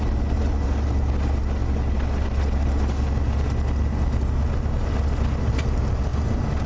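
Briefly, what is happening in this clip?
Vehicle driving on a gravel road, heard from inside the cab: a steady low rumble of engine and tyres, with scattered small ticks.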